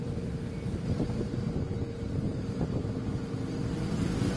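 Tuk-tuk engine running as the three-wheeler drives along, heard from the passenger seat: a steady low engine drone with a constant hum above it, slowly getting louder.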